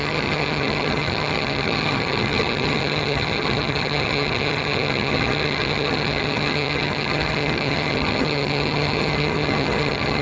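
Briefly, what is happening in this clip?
Indoor vertical wind tunnel running, heard from inside the flight chamber: a loud, steady rush of air with a faint steady whine mixed in.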